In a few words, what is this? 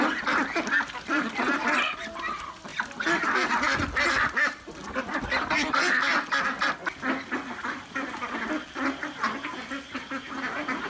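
duck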